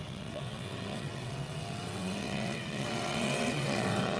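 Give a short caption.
Dirt bike engine revving as it accelerates.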